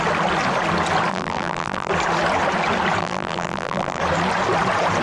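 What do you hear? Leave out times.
Steady flowing-water ambience, a continuous even rush like a stream, with no change in level.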